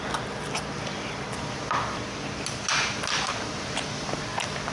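Eating utensils clicking and tapping against dishes during a meal: several short, sharp clicks, most of them bunched around the middle.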